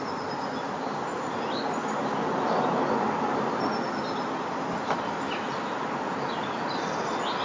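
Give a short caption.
Outdoor ambience: small birds chirping in short scattered calls over a steady hum of background noise that slowly grows louder.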